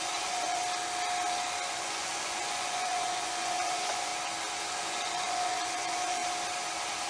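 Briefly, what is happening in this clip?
A steady machine hum with a constant tone throughout.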